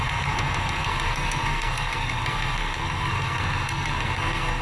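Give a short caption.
Gyroplane engine and propeller running steadily.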